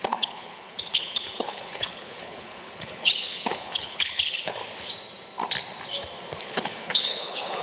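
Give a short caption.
Tennis rally on an indoor hard court: a string of sharp racket strikes and ball bounces with short high squeaks of shoes.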